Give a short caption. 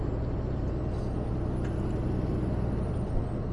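Steady engine and road drone inside the cab of a Mercedes-Benz Actros truck cruising on a motorway.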